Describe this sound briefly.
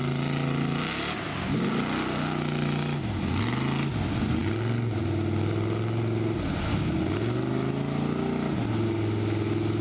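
Lifted Chevy mud truck's engine revving up and dropping back over and over while it pushes through deep mud on 44-inch Boggers tires.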